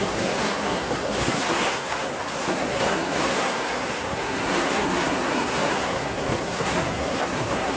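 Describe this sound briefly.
Sea water rushing and splashing along the bow of a sailing boat under way, with wind on the microphone.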